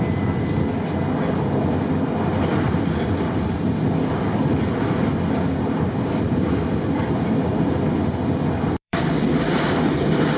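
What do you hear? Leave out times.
Running noise of a passenger train at speed heard from the front cab: a steady rumble of wheels on rail.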